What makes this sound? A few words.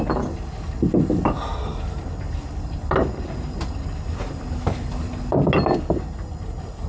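hammer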